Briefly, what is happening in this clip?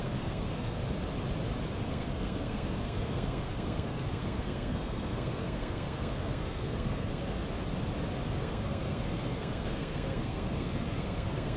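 Steady, even rushing noise with no tones or voices.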